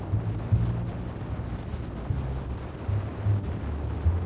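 Harley-Davidson V-twin motorcycle running at road speed, heard under heavy wind rumble on the microphone and road noise.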